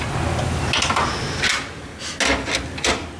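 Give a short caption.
A mini stereo system and a CD case being handled: an irregular run of sharp plastic clicks and clatter over a faint steady hum.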